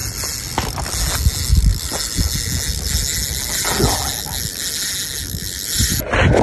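Wind buffeting a phone's microphone: low rumbling gusts over a steady hiss. Near the end the sound changes abruptly to louder, close rumbling and handling noise.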